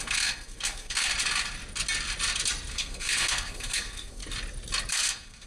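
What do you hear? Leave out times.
Irregular metallic clicks and knocks of hand tools working on the metal hardware of an overhead door.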